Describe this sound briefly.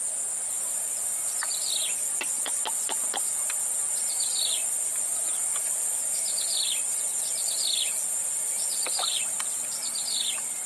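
Steady high-pitched insect chorus, typical of crickets, over a swamp.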